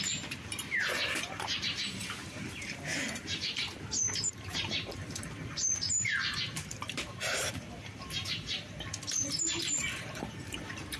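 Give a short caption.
Birds calling.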